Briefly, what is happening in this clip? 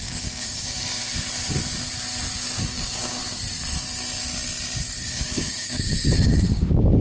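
Handheld fiber laser cleaning gun ablating rust from a carbon steel plate.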